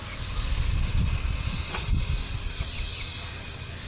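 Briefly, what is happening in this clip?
Steady high-pitched insect chirring.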